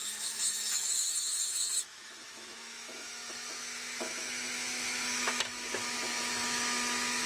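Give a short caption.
Rotary tool with a small cut-off disc running at high speed and cutting a strip of hacksaw blade to length.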